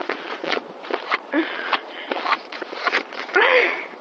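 Irregular soft taps and rustles of someone walking on sand with a handheld phone, then a short, loud, breathy vocal sound about three and a half seconds in.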